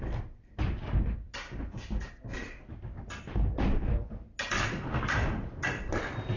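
A run of irregular knocks and clacks, hard objects being handled and set down, several a second at uneven loudness.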